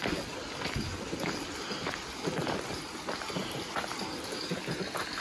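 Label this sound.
footsteps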